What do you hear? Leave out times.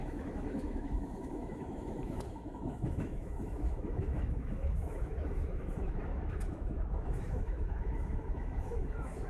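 New York City subway car running at speed, heard from inside the car: a steady low rumble with the wheels clacking over the rails in several sharp clicks.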